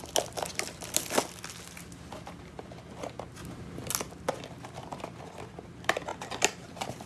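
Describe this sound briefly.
Funko Mystery Mini blind-box packaging being torn open and crinkled by hand.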